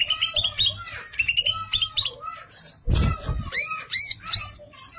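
Male green leafbird (cucak ijo) singing: quick runs of high chirps and short arching whistled notes, with a loud harsh burst about three seconds in.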